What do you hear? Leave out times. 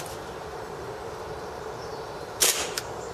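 Tokyo Marui 1911 Night Warrior gas blowback airsoft pistol firing a long string of single shots, each a sharp crack with the slide cycling.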